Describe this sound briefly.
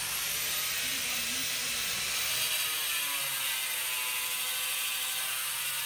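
Angle grinder with a cutting disc cutting into a marble slab.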